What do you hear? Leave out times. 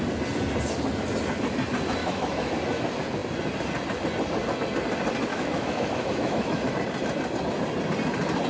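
Freight train's cars, coil cars and tank cars, rolling past at close range: a steady rumble of steel wheels on rail with clickety-clack over the rail joints.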